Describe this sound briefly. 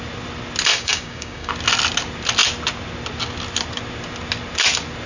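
Ihagee Exakta VX IIb 35mm SLR being fired and wound on to advance past the leader after loading film. Its shutter and film advance make a series of sharp mechanical clicks.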